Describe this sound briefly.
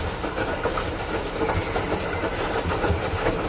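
Front-loading washing machine on its wash cycle, the drum turning slowly with laundry tumbling and water sloshing, giving soft, irregular low thumps and small clicks.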